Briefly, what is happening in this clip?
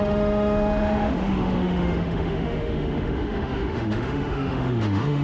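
Yamaha Viper snowmobile's 1050 cc three-cylinder engine in a Yamaha YXZ1000R side-by-side, heard from the cab under hard driving. The engine note climbs steadily as it accelerates, with several sudden drops and one jump in pitch as it shifts and comes off and back on the throttle.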